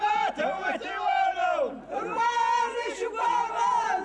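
Group of men singing an Amazigh ahidous chant together, long rising and falling sung lines, with a short break about two seconds in.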